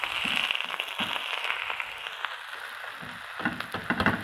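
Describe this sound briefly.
Buttered sandwiches sizzling and crackling in a ridged grill pan.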